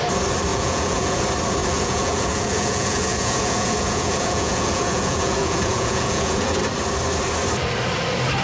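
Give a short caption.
Sukhoi Su-25 attack jet's twin turbojet engines running in flight: a continuous rushing noise with steady whining tones.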